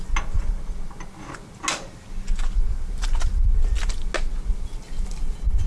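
Scattered sharp clicks and clinks of metal parts being handled, the loudest about one and a half seconds in, over a low rumble.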